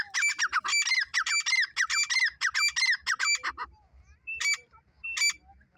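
Grey francolin calling: a fast, continuous run of loud, harsh, repeated notes for nearly four seconds. After a short pause come single notes about one every three-quarters of a second.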